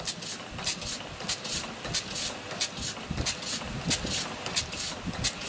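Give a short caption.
Live-steam miniature locomotive in steam.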